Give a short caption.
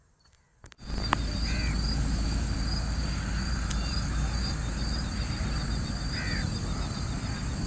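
Crickets and other night insects chirring in a steady high trill, with a few short chirping calls now and then and a low rumble underneath.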